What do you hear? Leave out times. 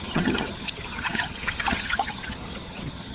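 Small splashes and clicks beside a kayak as a hooked fish is reeled to the hull and grabbed by hand.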